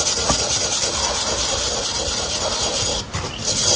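A mild wire brush scrubbing a corroded caliper bracket wet with brake cleaner in rapid back-and-forth strokes, breaking off briefly a little after three seconds in. The corrosion is coming off the original plating.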